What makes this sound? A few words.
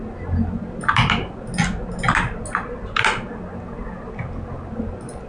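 keyboard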